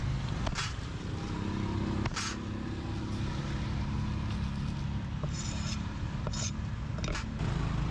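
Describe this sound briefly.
Steady rumble of passing street traffic and motor vehicles, with a few sharp knocks scattered through it.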